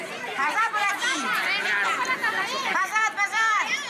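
Children's high voices chattering and calling out over one another.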